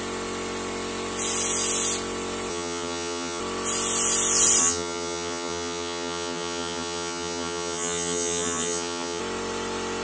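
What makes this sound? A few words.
airbrush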